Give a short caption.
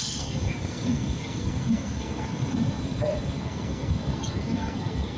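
WAP-7 electric locomotive rolling slowly along the track: a steady rumble of wheels on rail.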